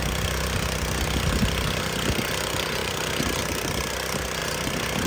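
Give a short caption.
Tractor engine running steadily while it pulls a wire-tine weeder through dry soil, with scattered light clicks throughout.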